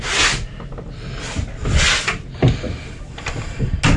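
Two soft breaths close to the microphone, then a few sharp knocks, the loudest of them near the end, as the camera is carried through a small cabin.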